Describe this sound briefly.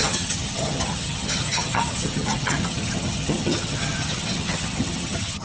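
Steady low rumble of a ship underway at sea, engine drone mixed with wind noise.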